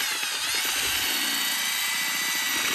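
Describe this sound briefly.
Electric drill-mixer with a paddle running steadily, stirring mortar in a plastic bucket; its whine dips in pitch a few times as the paddle meets the thick mix.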